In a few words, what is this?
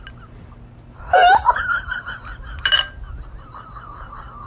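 voice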